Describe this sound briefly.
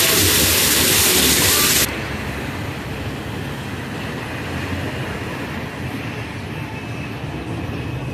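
Ground-level plaza fountain: water jets shooting up and splashing back onto wet paving, a loud steady hiss.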